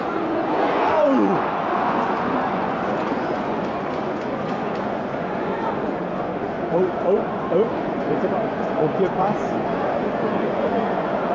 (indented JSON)
{
  "title": "Stadium Cologne",
  "description": "Goal for Cologna in the match against Bochum",
  "latitude": "50.93",
  "longitude": "6.87",
  "altitude": "69",
  "timezone": "Europe/Berlin"
}